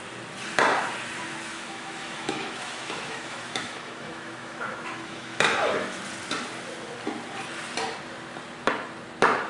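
Metal spoon stirring chicken pieces in a metal wok, scraping and clanking against the pan now and then, over a steady sizzle of the meat frying in oil.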